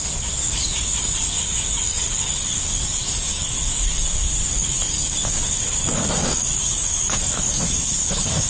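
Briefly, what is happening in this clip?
A steady, high-pitched insect chorus, a fast pulsing trill that runs unbroken.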